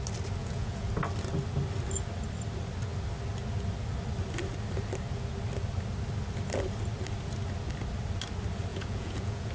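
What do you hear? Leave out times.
Scattered small clicks and taps from a leopard gecko at a ceramic dish, over a steady low hum.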